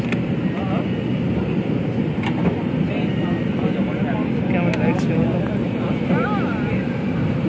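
Crowd voices over a steady rumble on an underground metro platform, with a metro train standing at the platform while passengers board.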